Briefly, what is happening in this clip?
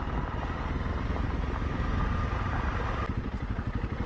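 Honda CRF300 Rally's single-cylinder engine running at low revs on a descent.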